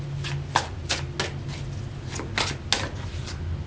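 Deck of oracle cards being shuffled by hand to draw a card: a string of short, irregular flicks and clicks.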